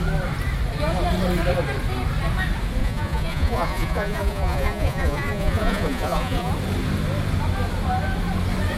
復興公園, 台北市北投區 - SoundMap 20121124-2